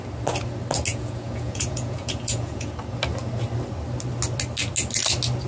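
Small scattered clicks and crackles of fingers cracking open the shell of a Hatchimals toy egg, with a quick cluster of cracks about five seconds in.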